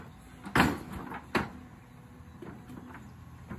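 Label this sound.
excavator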